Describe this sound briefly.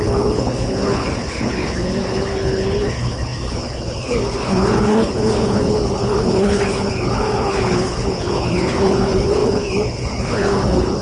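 Honeybees buzzing faintly around the hive, the buzz wavering in pitch as they fly.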